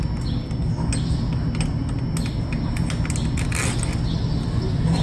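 Light, scattered metal clicks and clinks from a screw and billet clamp being handled and fitted into a windshield hinge bracket, over a steady low hum.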